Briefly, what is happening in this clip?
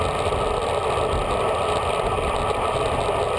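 Steady wind and road noise on a handlebar-mounted old GoPro Hero HD as a road bike rides at speed in a group: an even, unbroken rush.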